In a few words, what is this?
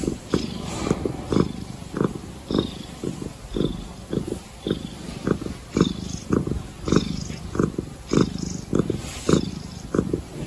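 cat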